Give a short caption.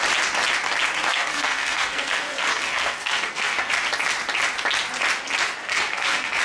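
Audience applauding.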